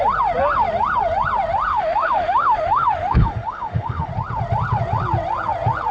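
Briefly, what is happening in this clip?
Vehicle siren sounding in a fast yelp.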